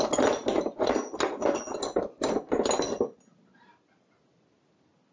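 Steel lathe tool bits and a tool holder clinking and clattering against each other in a wooden drawer as a hand picks through them. A quick run of metallic clinks that stops about three seconds in.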